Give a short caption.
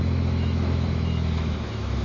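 Heavy diesel earthmoving machinery running loud and steady under load, with a reversing alarm beeping.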